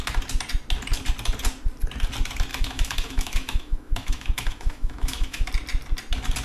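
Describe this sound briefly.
Computer keyboard being typed on steadily, quick runs of key clicks broken by a few short pauses.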